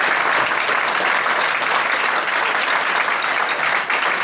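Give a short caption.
Audience applauding steadily after a drum performance, with some voices in the crowd.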